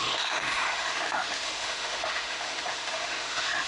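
Blanched small-broccoli greens dropped by hand into a hot frying pan with a sausage, hissing as they land about half a second in. The pan then settles to a faint steady sizzle.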